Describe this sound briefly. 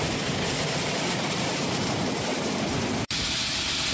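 Steady rushing noise of bulk pellets pouring from a hopper wagon's bottom outlet onto a running belt conveyor.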